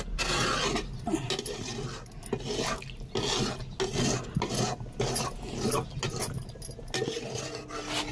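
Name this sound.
spatula stirring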